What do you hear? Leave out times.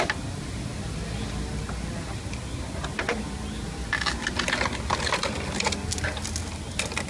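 Hard plastic clicks and rattles from a Bruder Valtra T191 toy tractor being handled.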